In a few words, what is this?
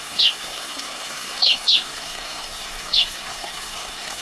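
water drip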